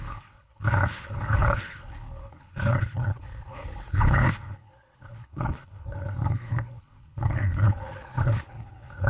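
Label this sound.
animal growl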